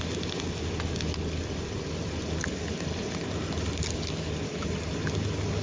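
Gas canister backpacking stove running steadily under a frying pan of eggs and potatoes, with a few sharp clicks as an eggshell is broken open over the pan.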